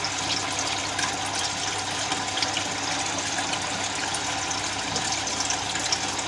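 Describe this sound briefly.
Aquarium pump and aeration running: steady splashing, bubbling water over a low, even motor hum.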